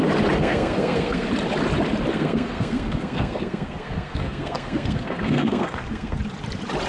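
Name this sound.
wind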